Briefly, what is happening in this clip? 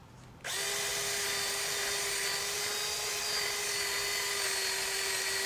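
Cordless drill with a twist bit boring into a wooden board.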